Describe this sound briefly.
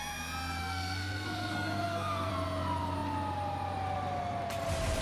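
Fire engine siren wailing, its pitch sliding slowly down, back up, and down again, over a low steady engine rumble.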